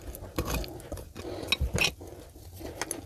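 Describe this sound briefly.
Close-up eating of Turkestan clay with clay paste: irregular crisp cracks and crackles as pieces of the dry clay are bitten, mixed with steady chewing.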